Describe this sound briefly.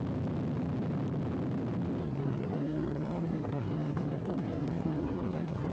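Several car engines running as a group of cars laps a race circuit, heard under a constant wash of noise with no break.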